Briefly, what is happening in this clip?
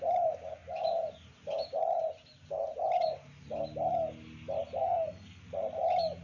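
Spotted dove (tekukur) cooing over and over in short phrases of a few coos each, with barely a break between phrases. Faint high chirps sound behind it.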